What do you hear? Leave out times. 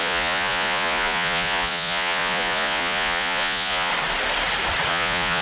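Shallow creek running over a stony bed: a steady rush of water, with a few brief higher hisses.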